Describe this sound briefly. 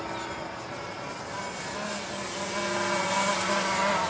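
Electric motor and propeller of an E-flite Mini Ultra Stick RC plane in flight overhead, a bee-like buzz whose pitch wavers as the plane manoeuvres.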